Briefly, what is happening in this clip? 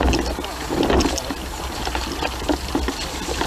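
Boots and a hand-pushed rescue trailer's wheels sloshing through shallow floodwater on a muddy track, in irregular splashes.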